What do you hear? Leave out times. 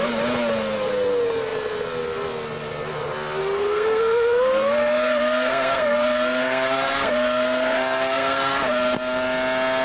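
Minardi Formula One car's V10 engine heard onboard at racing speed, its pitch climbing through the gears in quick upshifts.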